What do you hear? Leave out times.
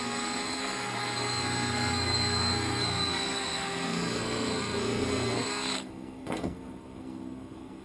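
Makita cordless drill spinning an abrasive pad over the lip of a brake caliper cylinder to clean it, running steadily at one speed.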